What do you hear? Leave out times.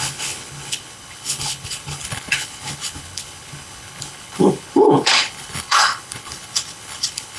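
Chalk pastel scratching and rubbing on paper as colour is laid in with short strokes, faint and uneven.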